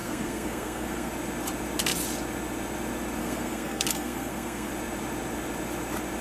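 Magic: The Gathering cards slid one at a time from the front of a hand-held stack, giving a few short, crisp card rasps, about four in all, over a steady low hum.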